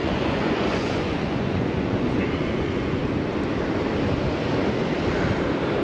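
Ocean surf breaking on the shore with wind buffeting the microphone: a steady, loud rushing noise with a gusty low rumble.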